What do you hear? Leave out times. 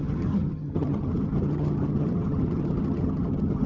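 Electric motor and propeller of a Cessna 150 Carbon Z RC model plane, heard from on board: a steady drone with air rushing past, sinking slowly in pitch.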